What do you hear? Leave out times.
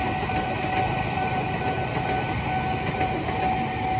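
KRL Commuter Line electric train (ex-JR 205 series) running past close by.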